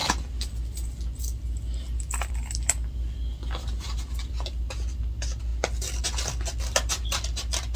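A paper mailer being opened by hand: a run of small scratches, rustles and clicks that come faster in the last couple of seconds, over a steady low hum.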